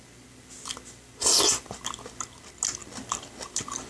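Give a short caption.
Mouth sounds of a person eating peeled seedless black grapes.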